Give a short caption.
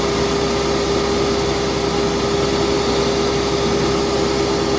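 Delta wood lathe running steadily, a constant motor hum under an even rushing whir, with a few faint knocks.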